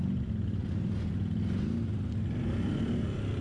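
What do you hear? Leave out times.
ATV engine running hard off-road, its pitch rising and falling as the throttle is worked.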